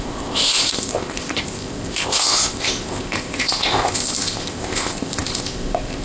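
Close-miked wet eating sounds of a person eating saucy spicy jjajangmyeon (black bean noodles): irregular chewing, lip smacks and noodle slurps, the loudest slurp about two seconds in.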